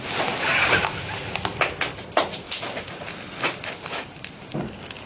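Wood fire burning in a wood stove, crackling and popping irregularly over a low hiss, with a louder rush of noise in the first second or so.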